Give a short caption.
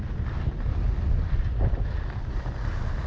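Wind buffeting the camera microphone during a fast ski descent, a constant low rumble.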